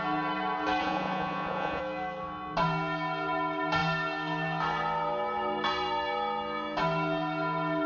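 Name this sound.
church bell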